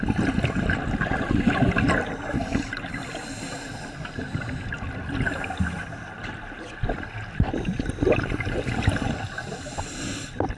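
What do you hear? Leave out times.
Scuba regulator exhaust bubbles heard underwater.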